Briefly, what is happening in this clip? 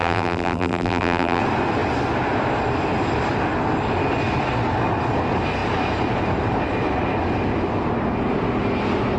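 Jet engines of an Airbus A320 (CFM56 turbofans) running loudly.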